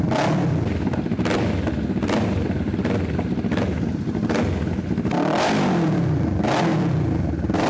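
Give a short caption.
Kawasaki Vulcan 650's parallel-twin engine breathing through a custom muffler.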